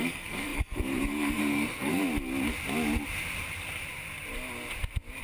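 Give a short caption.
Honda enduro motorcycle engine revving hard and dropping off again and again as the rider accelerates, shifts and brakes along the trail, heard from a helmet-mounted camera with wind rush and sharp knocks from bumps.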